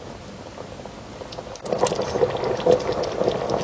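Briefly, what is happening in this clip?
A pot of chicken and chickpea curry boiling in thin gravy on the stove: a steady bubbling with many small pops.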